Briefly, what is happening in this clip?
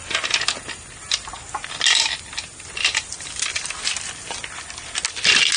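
Metal utensils and dishes clinking.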